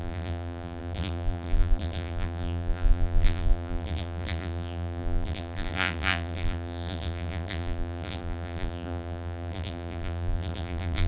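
Computer keyboard keys and mouse buttons clicking in scattered, irregular single presses, over a low steady hum.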